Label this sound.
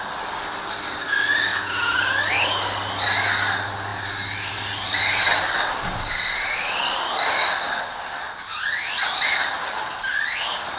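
RC car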